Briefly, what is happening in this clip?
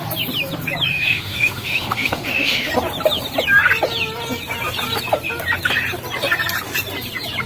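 Mixed flock of hens and roosters clucking while feeding, many short clucks and calls overlapping without a break.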